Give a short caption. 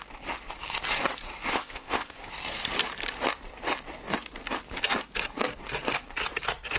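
Close-miked crunching of frozen ice cake being chewed, a steady run of crisp crackles, with a metal spoon scraping and digging into the crumbly frozen cake.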